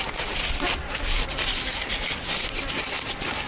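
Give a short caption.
Dry, weathered wood and twigs crackling, scraping and tearing as hands pull and break at them on gravelly ground: a run of irregular short snaps and rasps.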